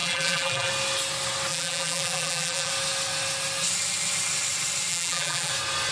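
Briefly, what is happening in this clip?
A few clicks and knocks.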